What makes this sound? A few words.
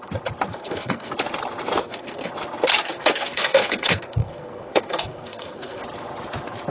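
hand tools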